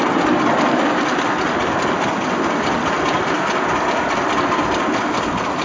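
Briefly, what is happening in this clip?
7¼-inch gauge live steam locomotive running along the track, with a fast, even mechanical beat from its exhaust and running gear and wheels clicking over the rails.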